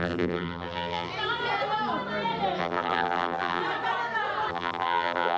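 Voices talking, several at once: speech and chatter only.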